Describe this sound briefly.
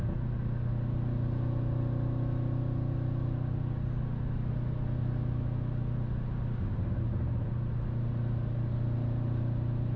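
Subaru WRX STI's turbocharged flat-four with an Invidia exhaust, droning steadily at autobahn cruising speed, heard from inside the cabin.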